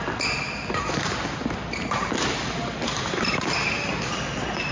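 Badminton rally: rackets striking the shuttlecock in sharp cracks, the two loudest about 2.1 and 3.4 seconds in, with lighter hits and short shoe squeaks on the court between them, in a reverberant hall.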